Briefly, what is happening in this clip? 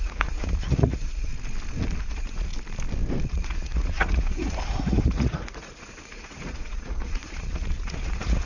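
Giant Trance full-suspension mountain bike descending a rough trail: tyres rumbling over dirt and rocks, with frequent sharp knocks and rattles over bumps.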